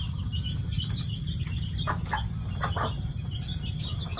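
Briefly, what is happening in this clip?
Steady high-pitched insect chirring throughout, with a few short calls from the hen and ducklings.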